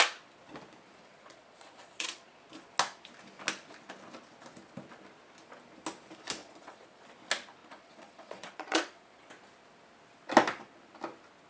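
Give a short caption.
Small handheld electric screwdriver whirring in two short runs while backing screws out of a laptop's display assembly.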